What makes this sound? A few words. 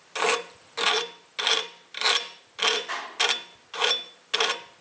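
metal file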